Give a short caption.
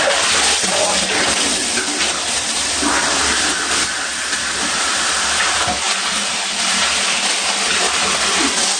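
Water spraying from a handheld shower-brush head that is being worked through a cat's wet fur in a bathtub. It is a steady hiss of running water with uneven splashing as the brush moves.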